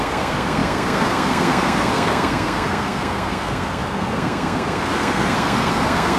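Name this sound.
ship's wake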